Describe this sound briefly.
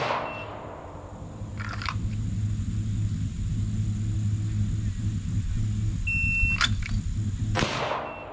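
Shot-timer start beep.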